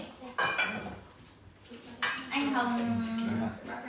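Dishes and cutlery clinking during a meal at the table, with a sharp clink about half a second in and another a little after two seconds.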